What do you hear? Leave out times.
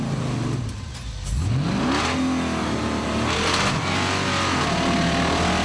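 Rock buggy engine idling and revving repeatedly as the buggy climbs rock ledges. The pitch rises and falls many times over a steady, loud engine note.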